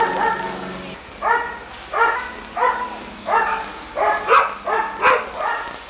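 A dog barking repeatedly, a steady string of short barks roughly one every 0.7 seconds.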